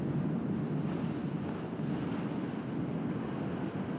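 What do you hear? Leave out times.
Rough surf breaking and washing, with wind buffeting the microphone and a few sharper splashes standing out.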